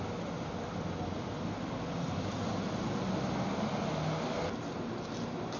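A steady low mechanical rumble with a faint hum. Its higher hiss drops away about four and a half seconds in, and a few faint clicks follow.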